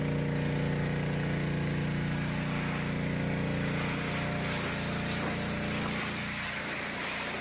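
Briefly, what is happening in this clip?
Pressure washer running steadily, its motor and pump humming under the hiss of the water jet spraying onto a car's body.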